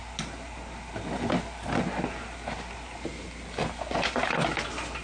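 Soft clicks and rustles of hands handling a small soldering iron and its power cable as the plug is connected, with a denser cluster of handling clicks about four seconds in.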